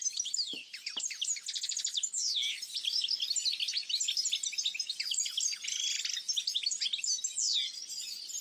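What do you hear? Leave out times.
A chorus of many small caged songbirds chirping and singing at once, with fast overlapping twitters and trills.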